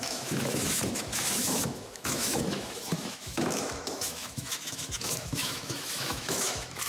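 Cardboard packing and a cardboard shipping box being handled: an irregular run of scraping, rustling and knocking as the pieces are shifted and pulled out.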